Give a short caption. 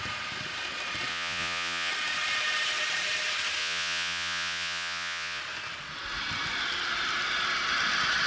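H0-scale model freight train of hopper wagons rolling past close by.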